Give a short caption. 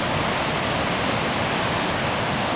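Floodwater released through a dam's open spillway, churning over rocks downstream as white-water rapids: a steady, even rush of water that never lets up.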